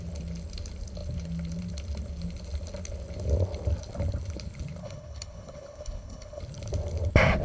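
Underwater sound heard through a diving camera while a spearfisher swims down with fins: a steady low water rumble with faint scattered clicks. Near the end, a louder rush and several sharp knocks.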